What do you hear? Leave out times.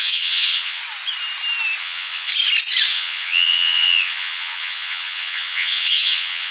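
Rusty-margined flycatcher calling.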